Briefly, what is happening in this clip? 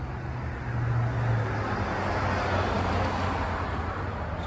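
Road traffic noise.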